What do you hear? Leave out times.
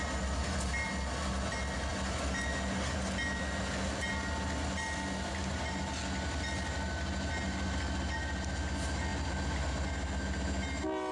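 Union Pacific diesel freight locomotives passing close by, with engine rumble and wheels on the rails.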